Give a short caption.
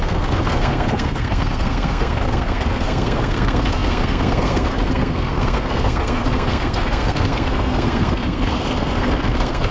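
Mountain bike riding down a loose dirt and rock trail: a steady rush of tyre noise on the dirt with the rattle of the bike, heard close up from the handlebars.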